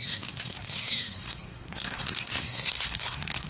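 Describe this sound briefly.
Clear plastic packaging bags crinkling and rustling as the phone's handset and cables are handled.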